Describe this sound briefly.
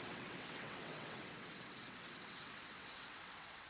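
A high, steady cricket-like trill with a fast flickering pulse closes a piano and percussion duo piece, over a soft wash that gradually fades.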